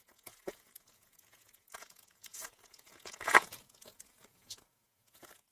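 Silver foil trading-card pack wrapper torn open by hand and crinkled in short, faint rustles, with the loudest tear about three seconds in.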